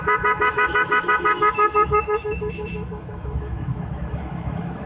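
Scooter horn beeping in a rapid string of short toots, about seven a second, for a little over two seconds, then stopping, leaving the low rumble of wind and engine noise from the moving ride.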